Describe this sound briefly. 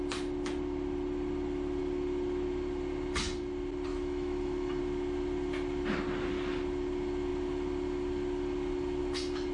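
Abrasive blasting inside a blast cabinet: compressed air and glass-bead media hiss steadily from the nozzle onto a rusted steel tractor top-link part, stripping off the rust.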